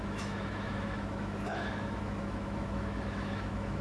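Steady low hum of a running appliance, with a couple of faint light ticks, one about half a second in and one nearly two seconds in.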